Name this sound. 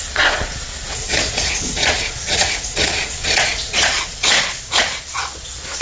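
knife chopping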